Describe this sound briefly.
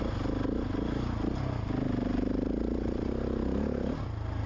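KTM 690's single-cylinder four-stroke engine running under way on a dirt trail.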